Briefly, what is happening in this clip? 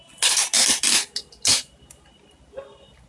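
Clear cellophane wrapper crinkling and crackling in irregular bursts as it is folded and gathered around a marshmallow on a stick.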